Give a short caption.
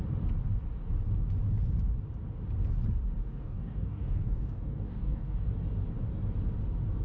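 Steady low rumble of a car on the move, heard from inside its cabin: tyre and engine noise.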